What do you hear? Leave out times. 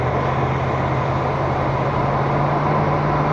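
Steady road and engine noise inside a moving car's cabin.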